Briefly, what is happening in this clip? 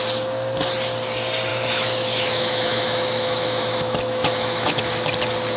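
Bissell CleanView vacuum running steadily through its crevice tool, sucking jigsaw puzzle pieces off carpet. There is a constant motor whine, a rush of air that swells and eases as the nozzle moves, and scattered clicks as pieces go up the tool.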